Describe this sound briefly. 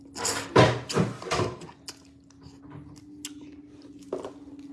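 Close-up eating sounds: chewing and sucking on pieces of seafood.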